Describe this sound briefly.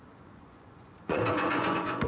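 A basketball on an outdoor court.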